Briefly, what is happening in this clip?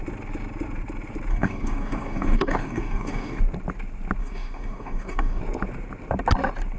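Dirt bike engine running at low speed on a steep, rocky downhill.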